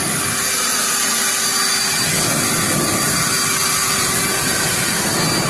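EGO cordless battery leaf blower running steadily, a rush of air with a faint high motor whine, blowing twigs and debris off the track.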